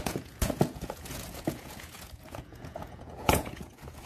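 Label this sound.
plastic wrap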